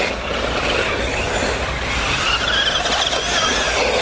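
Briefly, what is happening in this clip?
Radio-controlled truck driving over a dirt path: a whining motor and drivetrain with gritty tyre noise, the whine rising and falling as it speeds up and slows.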